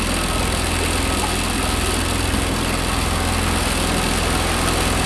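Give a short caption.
A small boat's engine running steadily at low speed, a continuous low hum.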